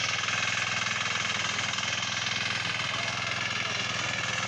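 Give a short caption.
Diesel engine of a Sparkline walk-behind power tiller running steadily under load as its rotary tines churn dry soil.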